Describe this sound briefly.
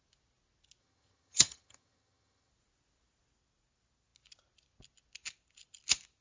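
BIC disposable lighter being flicked over and over, its thumbwheel scraping the flint in sharp clicks. The clicks come in irregular groups of several strikes.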